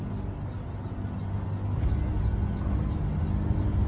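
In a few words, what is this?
bus horn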